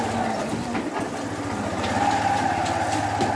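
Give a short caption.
Motorcycle engine running steadily at low speed, with slight swells in level, as the bike rolls along a rough village lane.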